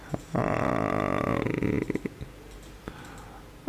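A man's drawn-out, creaky hesitation sound, like a long "e-e-e", lasting under two seconds from about half a second in, with a few soft mouth clicks around it.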